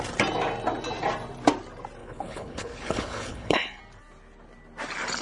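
Clinking and clattering of metal welding gear being handled and moved: the welder, its gun, cables and ground clamp knock together and against the concrete floor. There are a few sharper knocks in the first four seconds, then it goes quieter.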